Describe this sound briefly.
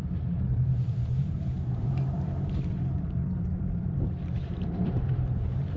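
A steady low engine drone, with gusts of wind buffeting the microphone now and then.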